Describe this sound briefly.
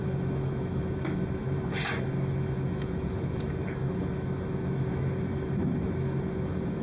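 Steady low background hum with a few light clicks and ticks from small wire-lead components being handled on the workbench.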